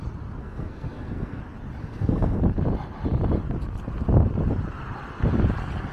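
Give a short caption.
Gusty wind buffeting the camera microphone as a low, uneven rumble.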